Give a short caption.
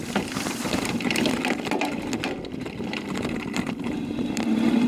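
Mountain bike riding downhill, heard from a camera mounted on the bike: a steady rumble of tyres on dirt and gravel, broken by frequent sharp rattles and knocks as the bike goes over rough ground.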